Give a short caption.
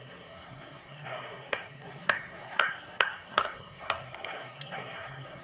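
Sona-brand slate pencil being bitten and chewed close to the microphone.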